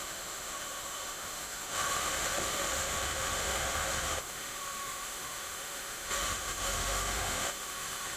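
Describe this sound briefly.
Band saw blade cutting rubberwood logs into boards.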